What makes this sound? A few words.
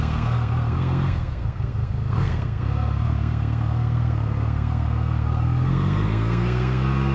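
motorcycle engine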